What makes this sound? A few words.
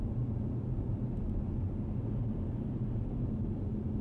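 car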